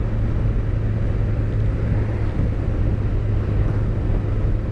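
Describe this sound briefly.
Suzuki motorcycle running steadily under way, a constant low engine drone under an even rush of wind and road noise.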